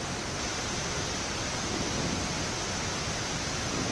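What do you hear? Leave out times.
Steady, even hiss of air flow on a Boeing 787-8 flight deck while the engines are being started, with no clear rise or break in the sound.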